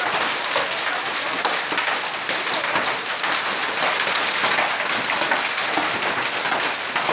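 Heavy hail and rain pelting down, a dense, steady patter of many small impacts on the ground and nearby surfaces.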